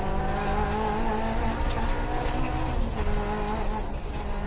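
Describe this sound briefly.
Rally car engine heard from inside the cockpit, driven hard. The revs climb repeatedly and drop back at each gear change, over loud road and tyre noise.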